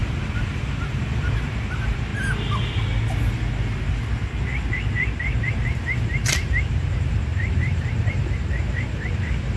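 Runs of short, high chirps repeating about three times a second, over a steady low rumble, with one sharp click about six and a half seconds in.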